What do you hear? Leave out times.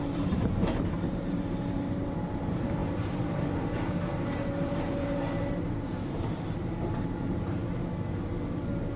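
Sumitomo 490 excavator's diesel engine and hydraulics running under load, heard from inside the cab as it digs, swings and loads soil, with a steady drone whose pitch shifts with the work.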